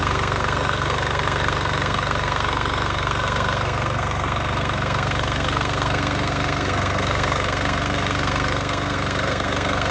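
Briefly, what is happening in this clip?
Weima 12 hp single-cylinder air-cooled diesel engine of a BSR 1100 BE walk-behind rotary tiller running steadily while its tines churn the soil.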